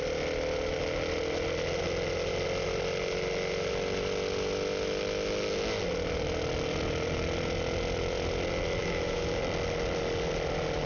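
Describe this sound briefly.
Motorcycle engine running loud and steady, its pitch drifting slowly up and down.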